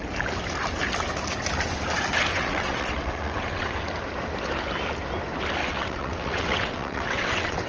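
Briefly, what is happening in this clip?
Dogs running and splashing through shallow seawater, over a steady wash of wind and surf.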